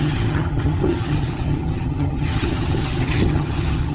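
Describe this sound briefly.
Large foam sponge full of soapy suds being squeezed and wrung out over a bucket.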